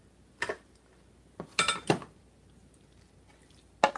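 A serving spoon knocking and clinking against cookware: one knock just under a second in, then a quick cluster of several clinks around two seconds in.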